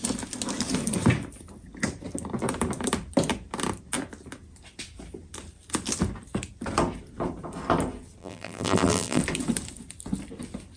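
Handling noise from a new DWVO projector headlight assembly still in its protective plastic film: irregular crinkling of the film and knocks and clicks of the plastic housing against the truck's headlight opening as it is set in place, with the loudest knock near nine seconds in.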